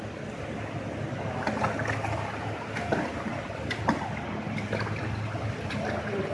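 Seafood washing machine running: water churning and bubbling in its stainless-steel tank over a steady low motor hum, with scattered clicks and knocks from about one and a half seconds in.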